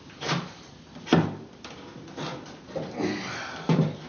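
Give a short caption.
Steel frame of a Hudson portable sawmill head being shifted by hand on a wooden pallet: scattered clunks and knocks.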